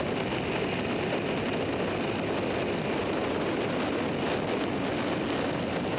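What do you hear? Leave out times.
Vehicle cruising at a steady speed: an even roar of engine, road and wind noise that holds without revving up or down.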